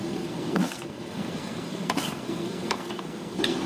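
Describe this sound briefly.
Large wok of water at a rolling boil giving a steady rushing noise, with a metal skimmer knocking and scraping against the wok as meat pieces are dropped in and stirred.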